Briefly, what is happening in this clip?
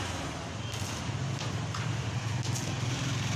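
Stick (arc) welding on a metal gate frame: the arc crackles and sizzles steadily with scattered sharp pops, over a low steady hum.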